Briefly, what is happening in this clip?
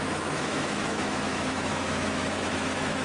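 Decanter centrifuge and its solids-discharge screw conveyor running: a loud, steady machine drone with several constant hum tones.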